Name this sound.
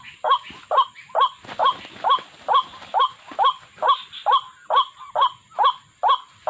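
waterhen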